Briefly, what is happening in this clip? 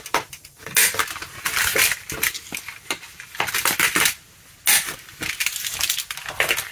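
Handheld corner rounder punch cutting the corners of a paper envelope.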